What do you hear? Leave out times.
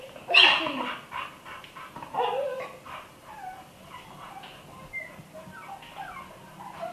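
American Bully puppies yelping and barking.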